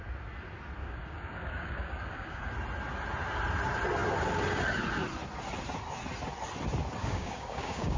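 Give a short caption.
Amtrak passenger train of stainless-steel Amfleet coaches passing close by at speed.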